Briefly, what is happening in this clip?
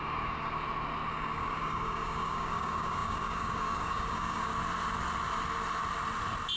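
Motorcycle running along the road with steady engine, wind and road noise.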